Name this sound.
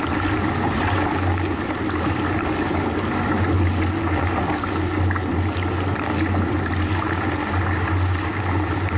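kayak in water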